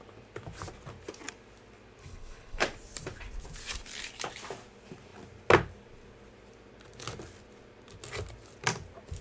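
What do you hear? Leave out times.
Hands handling small white cardboard card boxes and clear plastic wrapping: scattered rustling, crinkling and light knocks.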